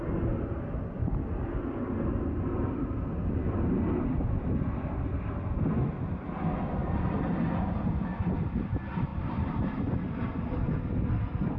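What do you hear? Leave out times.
Wind blowing across the microphone in uneven gusts, a dense low noise.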